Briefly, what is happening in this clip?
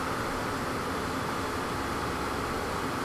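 A car's wheels and drivetrain spinning down on chassis dynamometer rollers after a power run, a steady rushing noise with a faint whine that falls slowly in pitch as the speed drops.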